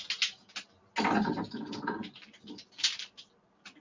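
Takadai tama (weighted braiding bobbins) clicking and knocking together as they are lifted and moved across the stand, with a longer, louder clatter about a second in and a few more clicks near the end.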